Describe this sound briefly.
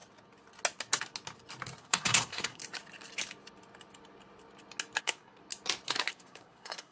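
Small cordless electric screwdriver running in about five short bursts, its pitch falling as it spins down, driving screws out of a Roomba's plastic housing. Before the bursts, light clicks and knocks of plastic parts being handled.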